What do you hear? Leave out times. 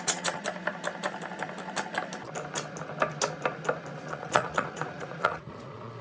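A motor running with a steady hum.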